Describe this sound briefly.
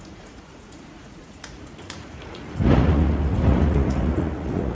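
Pork and young tamarind leaves sizzling as they are stir-fried and tossed with a spatula in a nonstick wok. The frying noise is steady.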